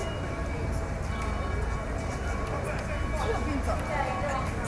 Ascoli Piceno AP, Italia - wld - via del Trivio
Edirol R-09HR